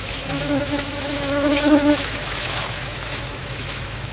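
Bees buzzing around a nest being eaten, with one bee passing close from about half a second in to just past two seconds, its buzz wavering in pitch, over a steady low hum of others.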